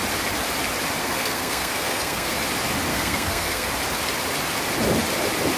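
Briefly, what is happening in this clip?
Heavy rain falling steadily.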